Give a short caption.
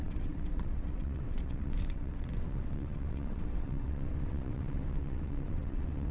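Steady engine and tyre rumble heard inside the cab of a Fiat Ducato camper van cruising on a motorway, with a few faint clicks.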